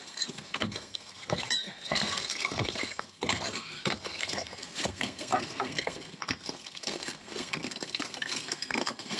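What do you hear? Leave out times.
Irregular clinks, knocks and cracks of broken concrete slab and rubble being levered and dug out, with chunks knocking against each other. There is no steady hammering of a running breaker.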